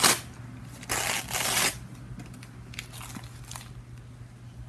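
Wrapping paper on a present being torn and crinkled: a short rip at the start, a longer tearing rustle about a second in, then a few faint crinkles.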